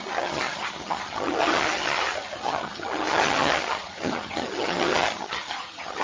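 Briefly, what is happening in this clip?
Bathwater scooped with a bowl and poured over a dog standing in a filled bathtub, splashing again and again, with the water in the tub sloshing between pours.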